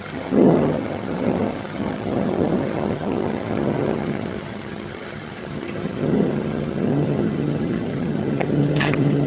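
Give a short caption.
Thunder.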